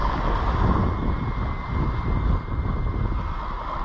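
Wind buffeting the microphone, with shallow seawater sloshing and splashing around wading feet.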